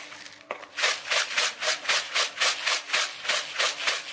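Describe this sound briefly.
Dry corn-rice grains sliding in a plastic basin.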